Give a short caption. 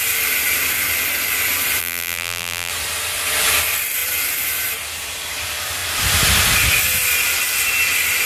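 Angle grinder with no safety guard grinding V-grooves into cracks in a wood stove's metal body, to prepare them for welding. A steady, loud, high grinding that changes briefly a few times.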